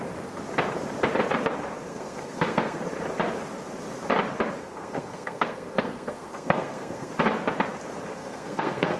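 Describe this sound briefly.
Fireworks display.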